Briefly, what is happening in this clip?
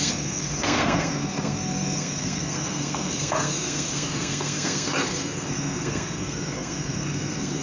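Muller Martini Amigo Plus perfect binder running: a steady mechanical hum under a high hiss that swells and fades.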